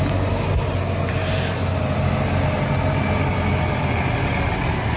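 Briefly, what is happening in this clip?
JCB 3DX backhoe loader's diesel engine running steadily as the machine drives along.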